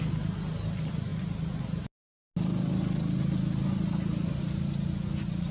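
A steady low drone, of the kind a running motor makes, that cuts out completely for about half a second a little before the middle and then resumes.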